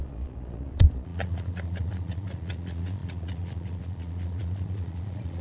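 A stone pestle strikes acorns on a granite mortar rock once, about a second in, with a dull thump. Then comes a fast, even run of light scratchy ticks, about five a second, from a bristle brush sweeping the acorn meal on cloth.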